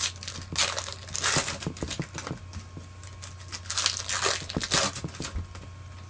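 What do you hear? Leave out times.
Foil trading-card pack wrappers crinkling and tearing.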